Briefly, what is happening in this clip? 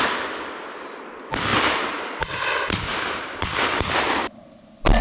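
Shotguns firing at flying ducks: a quick run of about eight shots, some fainter and further off, others close and loud.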